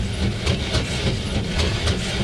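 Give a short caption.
The 1910 Swedish SJ E2 steam locomotive under way, heard from inside its cab.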